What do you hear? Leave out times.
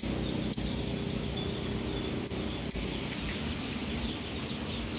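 A small yellow cage bird singing.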